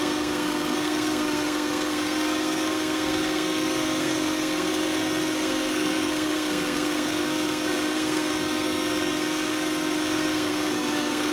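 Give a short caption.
DJI Phantom 2 quadcopter's four electric motors and propellers buzzing, heard close up from the camera on the drone. The pitch climbs slightly.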